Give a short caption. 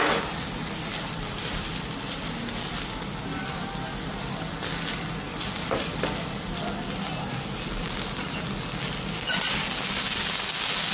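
Asparagus and butter sizzling on a steel teppanyaki griddle.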